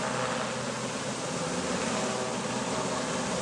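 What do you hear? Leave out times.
Search-and-rescue helicopter overhead, a steady drone, mixed with people's voices.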